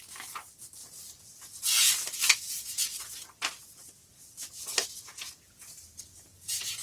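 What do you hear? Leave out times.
Pages of a handmade paper notebook turned one after another by hand.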